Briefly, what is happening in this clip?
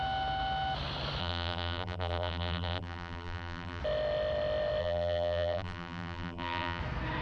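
A diesel locomotive's air horn, here the approaching MARC commuter train's MP36, sounds several blasts.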